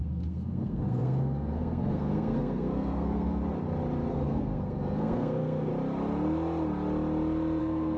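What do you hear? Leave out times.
Car engine heard from inside the cabin, revved up while the car sits still: the pitch climbs, dips, climbs again.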